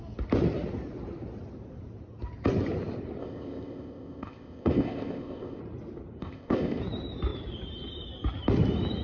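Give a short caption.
Aerial firework shells bursting overhead.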